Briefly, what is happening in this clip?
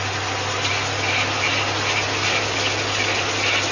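Cats crunching dry kibble: a quick, irregular run of small crisp crunches.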